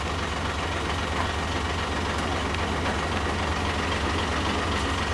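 Flatbed carrier truck's engine idling steadily, a low even rumble.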